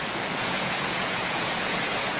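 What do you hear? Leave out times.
Small rocky headwater stream rushing over stones, a steady loud rush of water.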